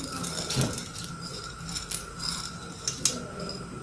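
Dry lentils poured from a bowl into a stainless steel pot of dry pulses, faint, with a few light clicks later on.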